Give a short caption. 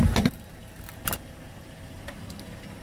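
Car tyre slowly rolling over and crushing plastic objects, a plastic toy and a plastic bottle, on asphalt. Two long runs of dense crackling and snapping plastic come first.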